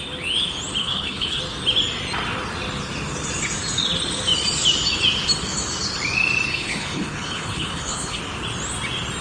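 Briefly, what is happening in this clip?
Garden birdsong: several small birds chirping and singing at once, many short overlapping chirps and trills, over a steady low background noise.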